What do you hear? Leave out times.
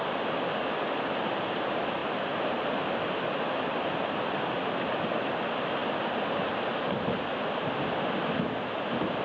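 River rapids rushing steadily over a shallow cobble riffle.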